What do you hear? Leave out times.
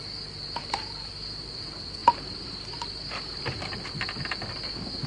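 Crickets chirring in a steady high drone.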